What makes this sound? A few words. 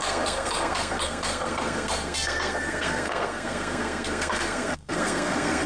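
glassblowing tools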